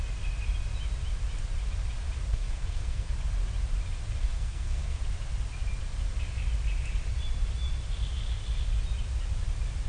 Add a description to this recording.
02:00 Berlin, Buch, Mittelbruch / Torfstich 1